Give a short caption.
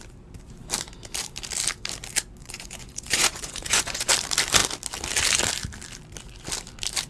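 Foil trading-card pack wrappers being crinkled and torn open by hand, with cards slid out and handled, in irregular bursts of crackling.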